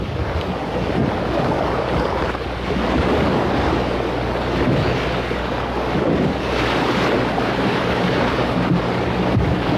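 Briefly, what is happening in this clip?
Steady rush of the Deschutes River's current flowing around wading anglers, with wind noise on the microphone. It grows gradually louder, over a faint low hum.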